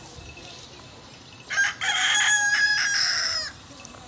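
A rooster crowing once near the middle: a short opening note, then one long call that falls in pitch at its end.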